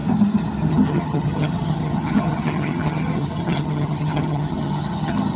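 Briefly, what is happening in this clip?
Diesel engine and hydraulics of a Hitachi crawler excavator working under load as it digs and swings.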